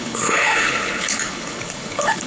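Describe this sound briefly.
LG Viewty (KU990) touchscreen keypad beeping with each key tap as a web address is typed.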